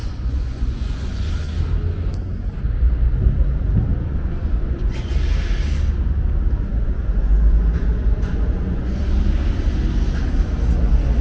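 Road traffic on a busy city street: a steady low rumble of passing vehicles including buses, with a couple of brief hisses, one just after the start and one about four and a half seconds in.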